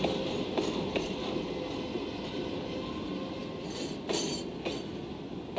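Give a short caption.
Chiki flat wagons loaded with long rails rolling past on steel wheels, with irregular clicks as the wheelsets cross rail joints over a faint steady whine.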